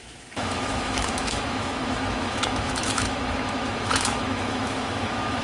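Water boiling hard in a stainless steel pot on an induction hob, a steady rushing noise with a hum under it that starts suddenly under half a second in. A few light metallic clinks, likely from the pot lid, come through it, the loudest around three and a half seconds in.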